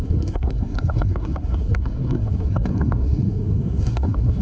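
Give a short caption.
Mountain bike rattling and clattering over a rough dirt trail at speed, with many irregular knocks from the tyres and frame, over a steady rumble of wind on the camera's microphone.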